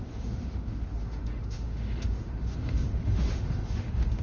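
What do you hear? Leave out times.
Car driving, heard from inside the cabin: a steady low rumble of engine and road noise, with a few light clicks.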